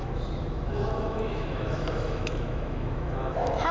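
Indistinct background voices over a steady low hum, with a few faint clicks.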